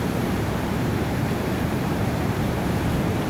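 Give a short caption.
Steady rush of river rapids, water pouring over and around boulders.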